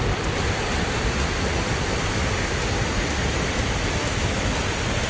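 Waterfall plunging into a rocky gorge: a steady, even rush of falling water with a low rumble underneath.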